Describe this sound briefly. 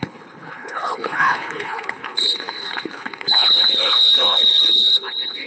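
Youth football match: a sharp kick of the ball.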